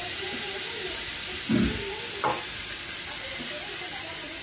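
Pressure cooker letting out its remaining steam in a steady hiss as the pressure is released before opening, with a couple of light metal knocks about two seconds in.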